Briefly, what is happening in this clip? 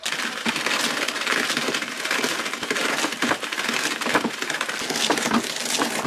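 Copier Land S-190 hand-cranked paper shredder chewing through a sheet of paper as its crank is turned.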